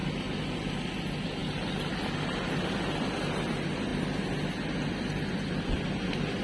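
A vessel's engine droning steadily under an even hiss of wind and sea.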